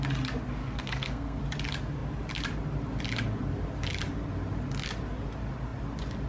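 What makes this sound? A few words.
sticker peeling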